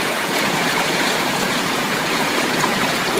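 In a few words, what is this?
creek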